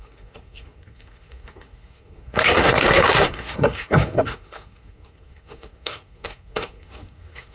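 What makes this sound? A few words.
playing cards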